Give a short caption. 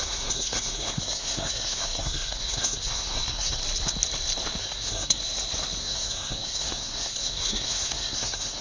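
A steady chorus of crickets chirping, heard as one continuous high-pitched trill.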